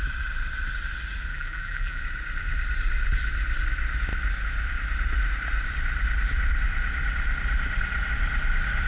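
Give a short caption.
Heavy farm machinery running steadily.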